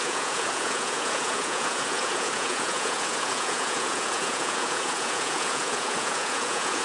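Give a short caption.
Shallow creek water flowing and rippling over stones, a steady rushing sound.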